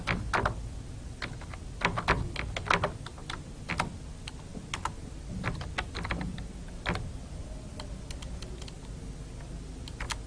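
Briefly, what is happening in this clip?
Typing on a computer keyboard: slow, uneven keystrokes that come in short runs with brief pauses between them.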